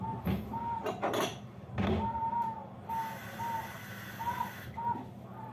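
Kitchen items handled on a counter: a few clicks and one louder knock about two seconds in. Behind them a faint, high, steady tone comes and goes in short dashes, with a soft hiss near the middle.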